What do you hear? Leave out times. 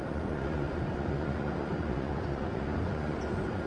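Steady low rumble and hiss of railway station ambience after a train has departed, with no distinct event; a faint steady tone comes and goes.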